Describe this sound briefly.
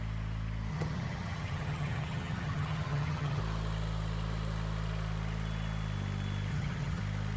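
The engine of a tracked spider lift running steadily while the machine travels on its rubber tracks.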